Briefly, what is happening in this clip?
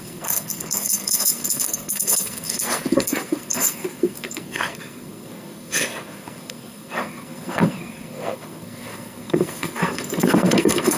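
A dog running through dry leaf litter and on wooden deck steps, its paws crunching and tapping in scattered bursts.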